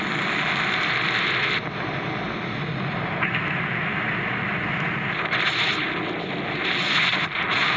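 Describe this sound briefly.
Wind rushing past a small light airplane gliding with its engine stopped and its propeller still.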